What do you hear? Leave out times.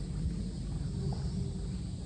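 Steady outdoor ambience: a high insect drone over a low rumble, with faint scattered chirps and voices. Light sloshing of water comes from two South American tapirs wading in a shallow pool.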